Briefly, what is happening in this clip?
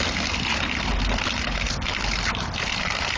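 A jet of water spraying onto the grass with a steady hiss and splatter, breaking against the mouth of a small dog that bites and laps at it.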